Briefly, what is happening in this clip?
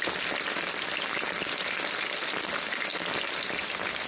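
Chicken thigh pieces coated in flour and cornstarch frying in hot coconut oil in a skillet: a steady sizzle with many scattered crackles and pops.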